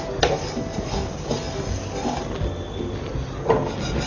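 A spatula stirring and scraping dry-roasted fennel seeds in a kadhai, faintly, with one sharp click about half a second in; the seeds are now done roasting.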